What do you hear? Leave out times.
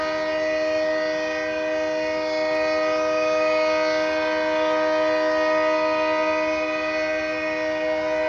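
Diesel freight locomotive's air horn, a Carolina Piedmont GP38, sounding one long steady blast of several notes at once.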